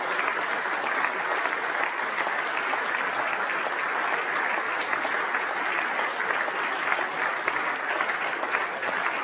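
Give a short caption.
Large audience applauding steadily, dense clapping with no break.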